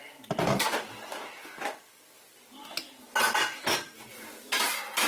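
Clinks and clatters of a Nespresso milk frother jug and its lid being handled and set down, in several separate knocks, the loudest about three seconds in.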